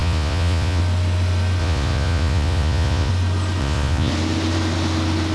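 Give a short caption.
Diesel engine of a truck-mounted crane running under load while hoisting a stadium light pole.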